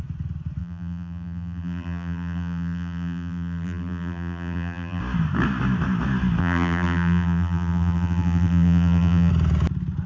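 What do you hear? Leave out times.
Small dirt bike engine running and revving, its pitch rising and falling as it rides past.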